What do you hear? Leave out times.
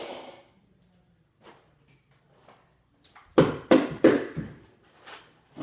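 Toys and objects clattering and knocking as someone rummages through plastic toy bins.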